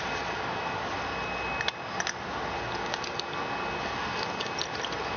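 Steady workshop background noise with a few light clicks as a hydraulic hose's quick-connect fitting is screwed onto the press.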